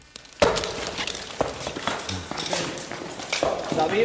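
Indistinct voices mixed with a string of sharp knocks and clatters, starting suddenly about half a second in.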